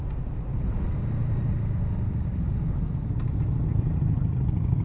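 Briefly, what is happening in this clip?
Honda VFR800F V4 engine running as the motorcycle is ridden, a loud steady drone.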